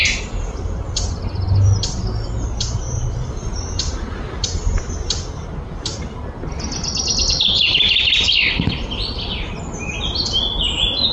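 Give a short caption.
High-pitched pulsing calls of wild animals outdoors.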